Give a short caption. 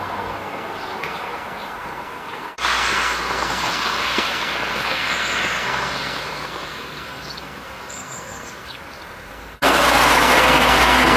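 Outdoor winter village ambience in several short takes. Small birds chirp now and then over a faint steady hum of distant traffic.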